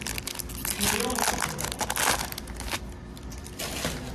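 Trading card pack wrapper crinkling and tearing as it is ripped open by hand: a run of sharp crackles for about the first three seconds, loudest in the middle, then quieter handling.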